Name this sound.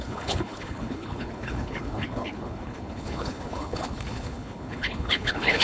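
waterfowl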